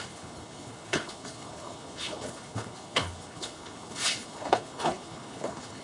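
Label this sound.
hand tools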